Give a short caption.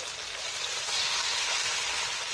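Wet rice-paddy moss sizzling in hot oil in a wok: a steady hiss with small crackles, the moss freshly dropped into the oil.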